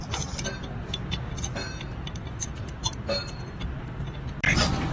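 Light, irregular metal clicks and scrapes of a hand tool working on the cast coolant housing of a CAT 950B wheel loader's overheating cooling system. Near the end the sound jumps suddenly louder to a broad rush of noise.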